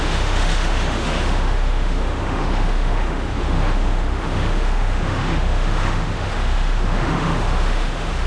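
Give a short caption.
A boat engine idling with a steady low hum.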